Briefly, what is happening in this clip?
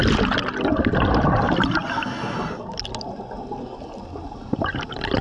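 Scuba diver breathing through a regulator underwater.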